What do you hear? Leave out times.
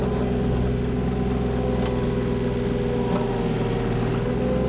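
Takeuchi TL025 compact excavator's engine running steadily with a steady whine while the machine works at pulling fence posts, with a few sharp cracks.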